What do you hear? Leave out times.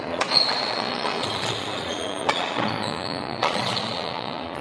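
Badminton rally on a wooden court in a large hall: sharp cracks of racquets hitting the shuttlecock, footfalls, and a few brief squeaks of shoes on the wooden floor, with voices in the background.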